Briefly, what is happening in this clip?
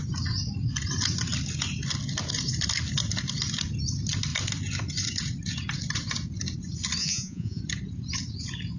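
Small plastic toy parts clicking and tapping as they are handled and worked with a screwdriver.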